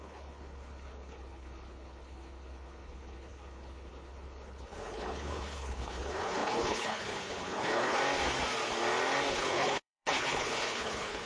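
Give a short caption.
Renault Twingo 3's 0.9 TCe turbocharged three-cylinder engine running through an aftermarket Elia exhaust: idling steadily.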